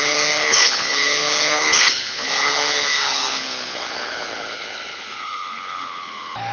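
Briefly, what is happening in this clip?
A 1000KV brushless drone motor spins a small circular saw blade with a high whine. The whine rises as it spins up and later falls off a little. Five brief, loud rasps come as thin wooden sticks are fed through and cut.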